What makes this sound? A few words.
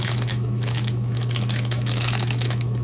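fabric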